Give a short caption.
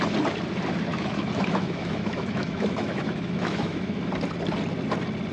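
Sound on the water around a small aluminium boat: wind on the microphone and water noise.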